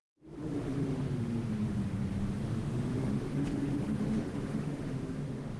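Sound-design rumble for a logo intro: a deep, steady rumbling drone with wavering low tones that starts about half a second in, out of silence. Two faint ticks come about two-thirds of the way through.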